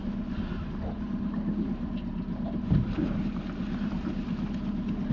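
Outboard motor running steadily, a low even hum, with wind and water noise over it and a light knock about two and a half seconds in.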